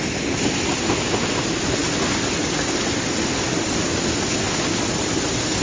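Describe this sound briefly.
A large waterfall's water falling and crashing: a loud, steady rushing noise.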